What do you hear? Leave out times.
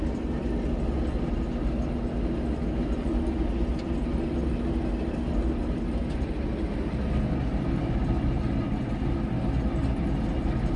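White 8900 combine's diesel engine running steadily, heard from inside the cab.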